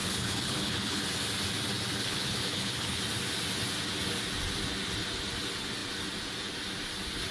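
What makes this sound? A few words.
firework fountain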